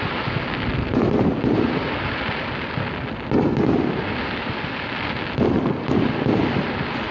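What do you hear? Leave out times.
Aerial fireworks display: shells bursting one after another.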